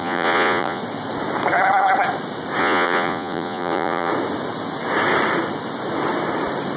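A sheep bleats once, briefly, about one and a half seconds in, over faint soft rushing noise.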